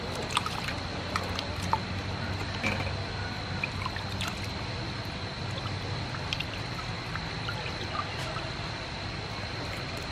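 Water sloshing and splashing in a steel bowl as duck ovaries and egg yolks are tipped in and washed by hand, with scattered small splashes and drips, busiest in the first few seconds.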